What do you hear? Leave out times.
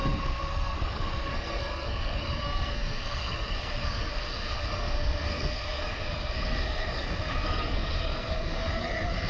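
Musashino Line electric commuter train pulling out and accelerating, heard from inside the carriage.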